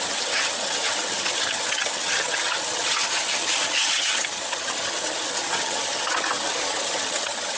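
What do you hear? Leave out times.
Ground beef sizzling steadily in a frying pan, with scattered crackles.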